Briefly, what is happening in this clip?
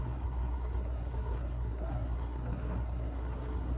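Diesel engine of an MTZ-82 tractor running steadily, heard from inside its cab.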